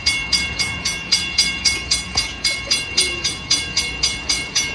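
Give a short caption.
Railroad grade-crossing warning bell ringing in rapid, even strikes, warning of an approaching train.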